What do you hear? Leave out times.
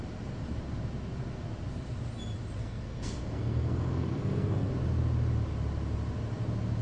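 Cummins ISL diesel engine and driveline of a 2009 New Flyer D40LFR transit bus, heard on board while it drives.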